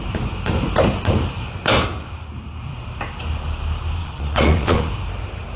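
Sharp metallic clicks of a socket ratchet being worked on a bolt on a lawn tractor engine: about ten separate, irregular clicks, the loudest about two seconds in.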